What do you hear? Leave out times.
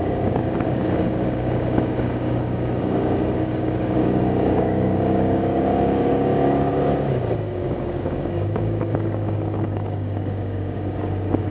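BMW R 1200 GS flat-twin engine running under way, with wind noise.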